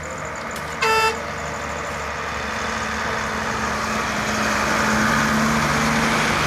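Roadside traffic: a vehicle horn gives one short toot about half a second in, then a truck's engine and tyres grow steadily louder as it approaches.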